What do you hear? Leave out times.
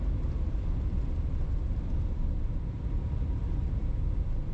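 A car driving at a steady speed: a continuous low rumble of engine and tyres on the road, heard from inside the cabin.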